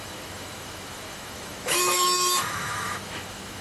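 ALTAIR EZ:1 robot's arm servo motors whirring as the arm lifts: a steady whine about two seconds in, lasting under a second, then a quieter whir that stops about half a second later.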